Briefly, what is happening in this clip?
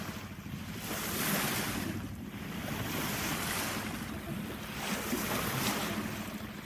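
Sea water rushing and splashing along a sailing yacht's hull at the bow while under way, with wind buffeting the microphone.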